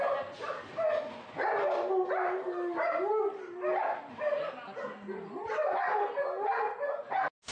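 A dog whining and yipping over and over in rising and falling calls. Just before the end it cuts to a burst of TV-static hiss with a steady tone for about a second.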